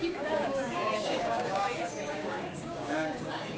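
Background chatter: several people talking at once in a large room.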